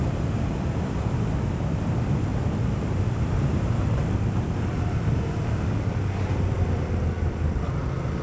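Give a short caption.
A Yamaha Ténéré 700 Rally's 689 cc parallel-twin engine running through an Akrapovič exhaust while the bike is ridden.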